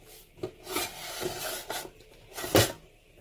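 Thick aluminum case cover of a Collins 331A-8A horizontal situation indicator scraping as it is slid off the instrument's chassis, metal rubbing on metal for about a second. Then comes a sharp knock, the loudest sound, and another knock near the end.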